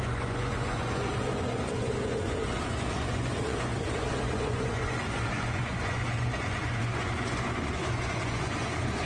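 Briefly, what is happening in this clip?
Ashok Leyland truck's diesel engine running steadily as the truck drives along, heard from inside the cab.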